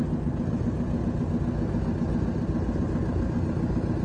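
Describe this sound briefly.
Small tug boat's engine running steadily as it pushes a river ferry pontoon.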